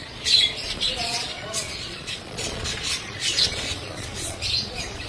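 Caged budgerigars chattering: a steady run of short, high chirps.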